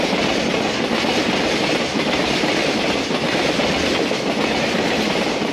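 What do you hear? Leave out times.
Container freight train rolling past: the wagons' wheels rumble and clatter over the rail joints in a quick, steady run of clicks.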